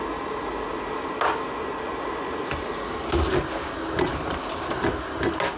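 Small ceramic space heater's fan running with a steady whir while the heater lies tipped over, its heating element already cut off by the tip-over switch and the fan running on to cool it. A single sharp click comes about one and a half seconds in, then a series of knocks and clicks as the plastic heater is handled.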